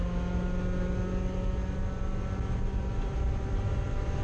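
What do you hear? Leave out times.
Mazda Miata race car's four-cylinder engine heard from inside the cabin under racing load.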